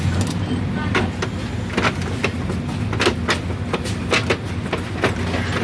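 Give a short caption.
Scattered sharp clicks and taps of a screwdriver and small parts against the plastic chassis of a Brother inkjet printer being taken apart.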